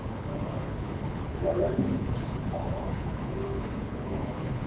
Ascolto il tuo cuore, città. I listen to your heart, city. Several chapters **SCROLL DOWN FOR ALL RECORDINGS** - Round midnight with sequencer but without LOL
"Round midnight with sequencer but without LOL in background in the time of COVID19" Soundscape
Chapter CXX of Ascolto il tuo cuore, città. I listen to your heart, city
Tuesday, July 27th – Wednesday, July 28th 2020, four months and seventeen days after the first soundwalk (March 10th) during the night of closure by the law of all the public places due to the epidemic of COVID19.
Start at 11:47 p.m. end at 00:## a.m. duration of recording 20’14”